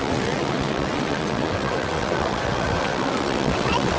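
Steady wash of ocean surf breaking on a beach, with wind buffeting the microphone.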